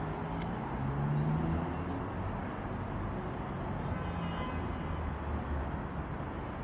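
Outdoor city ambience: a steady hum of road traffic, with a low engine tone rising and a vehicle passing about one and a half seconds in.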